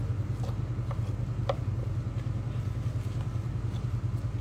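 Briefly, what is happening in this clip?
A steady low motor hum, like an engine running, throughout.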